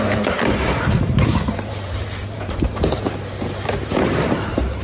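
Cardboard box being opened by hand: its folded top flaps are pulled apart with irregular sharp crackles and scrapes. The loudest snaps come near the start and about four seconds in.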